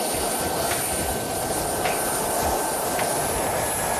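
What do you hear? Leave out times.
JetCat PHT-3 kerosene turbine engine of an RC turbine helicopter running, its rotor noise and a high whine over it.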